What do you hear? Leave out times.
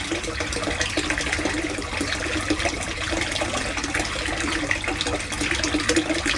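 Steady running, splashing water in a koi tub, as from water pouring in at the surface, going on without a break.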